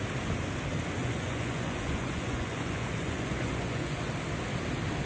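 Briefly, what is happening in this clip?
Steady rush of a mountain stream running over rocks.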